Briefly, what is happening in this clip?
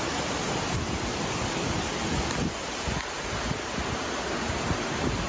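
Wind blowing across the microphone: a steady rushing noise with uneven low rumbling gusts.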